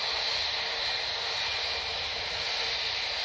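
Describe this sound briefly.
Jet airliner's turbofan engines running.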